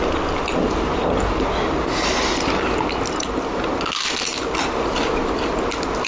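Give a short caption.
Close-up eating sounds.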